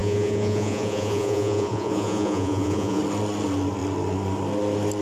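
Thermal fogging machine running, a steady low engine drone as it pumps out insecticide smoke.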